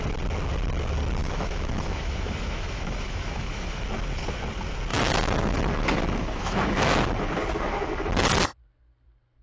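Loud, overloaded roar of vehicle noise on a dashcam microphone, with three harsher bursts in the second half; it cuts off suddenly near the end, leaving a faint low hum.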